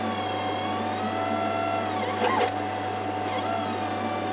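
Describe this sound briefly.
Stepper motors of a 60 W CO2 laser cutter whining as the head traces curves while cutting acrylic, the pitch gliding up and down with the head's speed.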